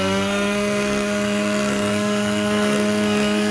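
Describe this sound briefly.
Echo Kioritz 26 cc two-stroke brush cutter engine catching and revving up to high throttle, held there with three brief dips where the throttle is let off and opened again.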